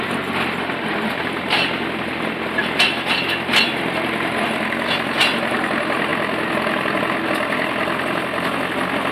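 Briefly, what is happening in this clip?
Vintage excavator's engine running steadily.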